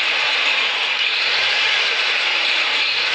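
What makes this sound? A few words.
angle grinder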